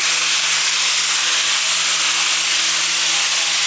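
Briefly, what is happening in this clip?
Angle grinder driving an Arbortech Contour Sander, running steadily while it sands red gum at fine grit: a faint, even hiss over a steady low motor hum.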